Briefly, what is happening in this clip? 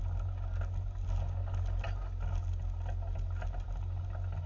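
Side-by-side UTV engine running at low speed with a steady low drone, over scattered knocks and rattles from the machine crawling along a rough dirt trail.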